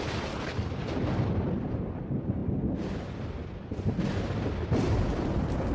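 Thunder: a continuous rolling rumble broken by sharp cracks, with fresh claps about three seconds in and again near four and five seconds.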